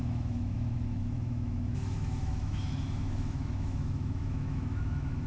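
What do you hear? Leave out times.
Dog wash station machinery running with a loud, steady low rumble and hum.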